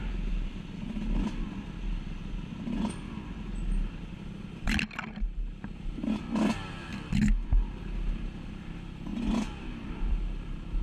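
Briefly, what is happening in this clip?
Dirt bike engine running and revving on a rough forest trail, with frequent sharp knocks and clatter as the bike jolts over bumps and ruts.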